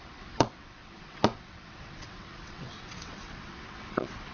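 Red leather cricket ball bounced off the face of an SG Slammer Classic cricket bat to test it: two sharp knocks a little under a second apart, then a lighter knock near the end.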